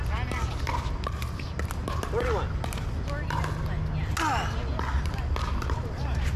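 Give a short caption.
Sharp plastic pops of pickleball paddles hitting the ball and the ball bouncing on the hard court, scattered at irregular times, over people talking and a steady low rumble.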